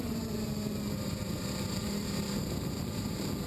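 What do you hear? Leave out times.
Quadcopter's electric motors and propellers droning steadily, picked up by the onboard camera's microphone along with heavy low wind rumble.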